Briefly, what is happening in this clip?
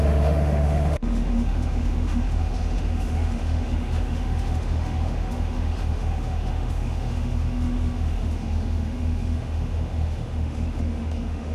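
Chevrolet Camaro engine running through its exhaust.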